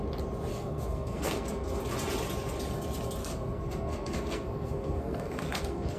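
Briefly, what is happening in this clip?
Soft rustling and a few faint clicks of shredded chicken being tipped from a plastic zip bag into a pot of broth, over a faint steady hum.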